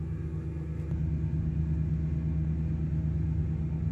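A steady low hum of running machinery.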